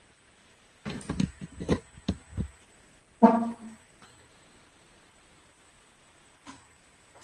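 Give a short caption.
Knocks, bumps and clicks of a microphone being handled and set up, coming in scattered clusters.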